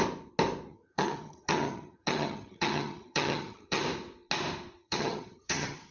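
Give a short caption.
Hammer driving a three-inch nail through a wooden board into a wooden post.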